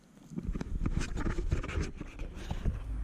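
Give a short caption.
A single-edge razor blade scraping cured windshield-repair resin off the glass, faint.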